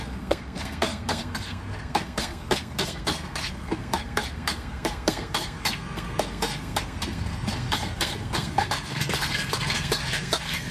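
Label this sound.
wok spatula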